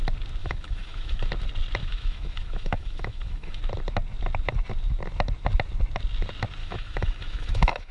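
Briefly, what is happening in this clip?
Mountain bike rolling fast down a dirt trail, heard from a handlebar-mounted camera: a steady rumble of tyres on dirt and wind, with the bike clattering and rattling over bumps.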